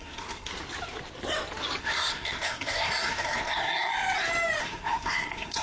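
A rooster crowing once, a long call of about three seconds that falls in pitch at the end, with hens clucking around it.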